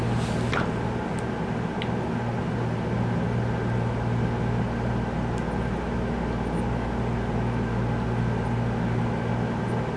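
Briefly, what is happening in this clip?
A steady low mechanical hum.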